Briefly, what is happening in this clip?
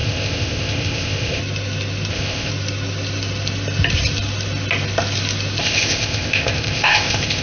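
Chopped garlic sizzling gently in oil in a stainless steel pot, over a steady low hum.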